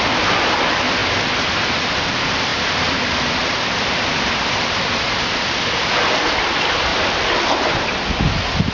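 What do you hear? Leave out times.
Steady hiss of rain and running water.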